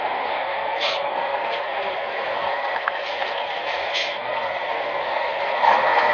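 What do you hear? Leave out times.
Military off-road truck's engine running as the truck drives slowly downhill, a steady rushing noise.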